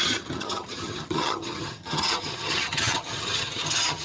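Dressmaker's shears cutting through a sheet of pattern paper in a run of short, uneven snips, with the paper rustling as it is cut and moved.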